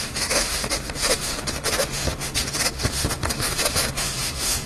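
Wooden pencil writing on lined notebook paper: a faint, irregular run of short scratching strokes as the letters are formed.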